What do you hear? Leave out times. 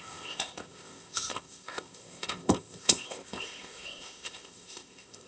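Scattered light clicks, clinks and knocks of the plastic and metal parts of a RedMax GZ360 chainsaw and of hand tools being handled on a workbench during its teardown, with a few louder clusters of knocks.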